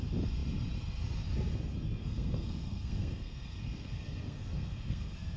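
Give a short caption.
Wind buffeting the microphone: a loud, uneven low rumble throughout.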